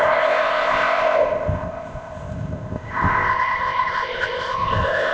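A loud, drawn-out, siren-like howl with many overtones, coming in two swells; the second swell climbs slowly in pitch. This is the eerie 'mystery sound' that the uploader attributes to a blue whale off the coast.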